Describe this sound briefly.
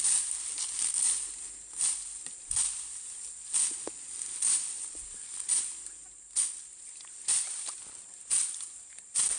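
Resam (iron fern) thicket being trampled underfoot.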